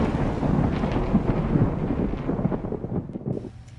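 Deep rolling rumble, like thunder, fading steadily and dying away near the end.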